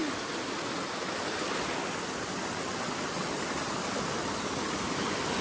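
Small mountain stream running and splashing over rocks in a steady wash of water noise.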